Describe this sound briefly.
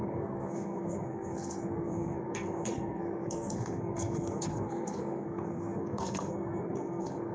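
Metal spoon scraping ground dal paste out of a stainless steel grinder jar and into a steel bowl, with repeated scrapes and clinks of steel on steel throughout, over a steady low hum.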